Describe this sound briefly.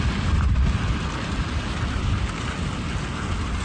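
Steady hiss of car tyres on a wet road, with wet-weather ambience.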